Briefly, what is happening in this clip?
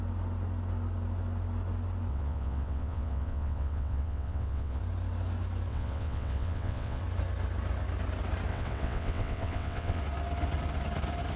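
MBTA MP36PH-3C diesel-electric locomotive passing, its EMD 16-cylinder two-stroke engine giving a deep steady rumble under the noise of the moving train.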